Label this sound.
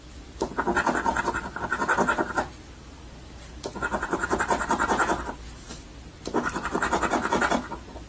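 lottery ticket scratching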